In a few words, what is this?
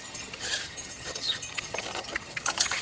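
dash panel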